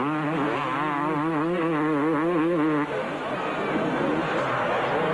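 A 250cc two-stroke motocross bike engine racing, its revs rising and falling rapidly for about three and a half seconds as the throttle works over the track, then a rougher, less even engine sound.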